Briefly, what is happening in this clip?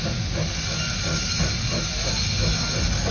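Steam locomotive letting off steam with a steady hiss over a low rumble.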